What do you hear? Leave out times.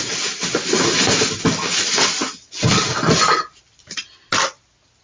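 Rustling and clattering of hands rummaging through and moving small objects, in several bouts.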